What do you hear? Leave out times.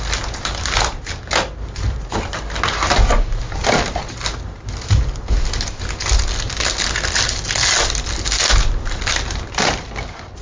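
Trading card pack wrappers being torn open and crinkled by hand.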